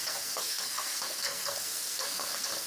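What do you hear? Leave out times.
Egg noodles and greens sizzling loudly in a hot wok, with steam hissing.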